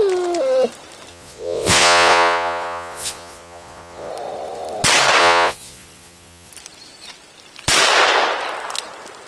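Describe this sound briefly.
Six shots from a nine-shot JC Higgins .22 revolver fired one-handed, each a sharp crack with a short ringing tail.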